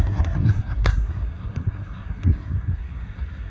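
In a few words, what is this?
handling noise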